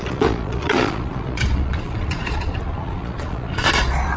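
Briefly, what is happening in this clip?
Plastic rear bin-lifter mechanism of a Bruder MAN TGS toy garbage truck being worked by hand: irregular clicks and knocks.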